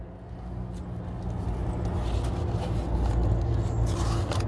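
A vehicle engine running steadily with a low hum, growing louder about a second in. A book page rustles as it is turned near the end.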